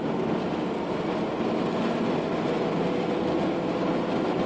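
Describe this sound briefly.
Steady road and engine noise heard from inside a moving vehicle's cabin.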